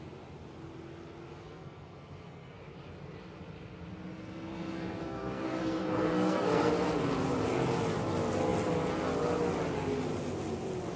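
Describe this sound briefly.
A pack of dirt-track sprint cars racing past with their V8 engines at full throttle, the pitch wavering as they go through the corners.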